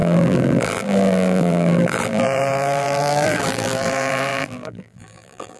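Yamaha RX-series two-stroke single-cylinder motorcycle running through a modified silencer, heard in a few short cut clips. The engine note falls in pitch twice, then holds and rises briefly before dying away about four and a half seconds in.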